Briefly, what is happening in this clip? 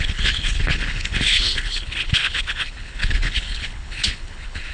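Footsteps crunching through snow: an irregular string of crisp crunches and scrapes with a few sharper clicks.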